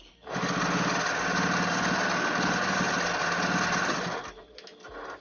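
Electric sewing machine running at full speed as it stitches fabric, with a fast, steady needle rhythm. It starts about half a second in and stops about four seconds in.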